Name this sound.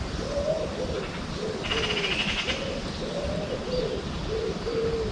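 pigeon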